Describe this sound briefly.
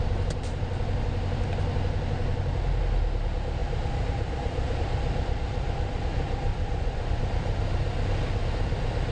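Piper Archer II's four-cylinder Lycoming engine and propeller droning steadily, heard inside the cabin with wind noise over the airframe.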